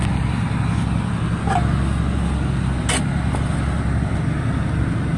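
A vehicle engine idling steadily, a low hum, with one sharp click a little after two and a half seconds in.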